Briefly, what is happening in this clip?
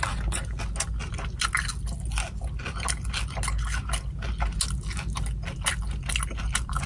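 Close-miked biting and chewing of crispy fried chicken.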